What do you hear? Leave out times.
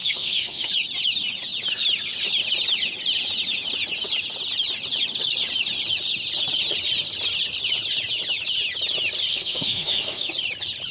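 A pen full of young chicken chicks peeping nonstop, a dense high chorus of short chirps.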